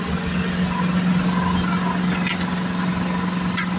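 Engine idling steadily, a constant low hum, with two light clicks about two and a half seconds in and near the end.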